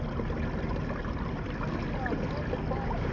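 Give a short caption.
Sea water splashing and gurgling steadily against a kayak's hull as the motorized kayak moves along.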